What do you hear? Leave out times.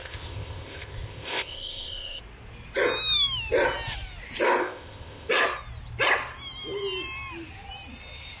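Young kittens mewing over and over in short, high-pitched calls, several overlapping in quick clusters.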